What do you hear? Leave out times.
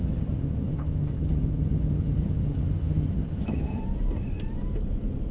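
Car driving on the road heard from inside the cabin: a steady low rumble of engine and tyre noise, the engine note shifting in pitch a few times.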